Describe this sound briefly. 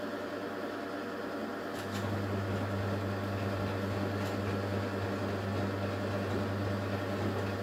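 Candy Superautomatic 98 front-loading washing machine in its wash phase.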